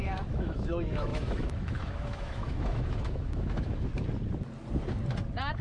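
Wind buffeting the microphone on a small boat at sea, a heavy steady rumble, with short bursts of talk in the first second and just before the end and a single knock about five seconds in.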